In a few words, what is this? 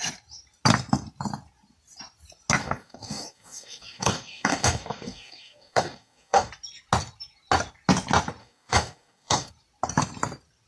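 bricks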